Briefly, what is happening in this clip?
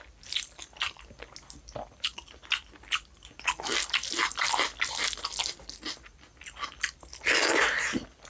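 Close-miked chewing of rice and mutton curry eaten by hand: irregular chewing and biting sounds, with several louder bursts.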